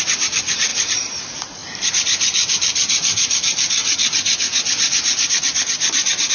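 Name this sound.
hand drill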